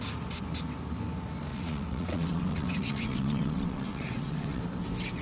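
Fast-food paper wrappers and bags crinkling, with eating noises, as people eat in a vehicle's cabin: many short crackles over a steady low hum.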